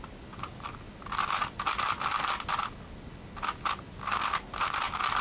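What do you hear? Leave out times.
Plastic layers of a 3x3 speed cube clicking as they are turned fast, an OLL algorithm run through at speed. The turns come in several quick flurries of clicks with short pauses between them.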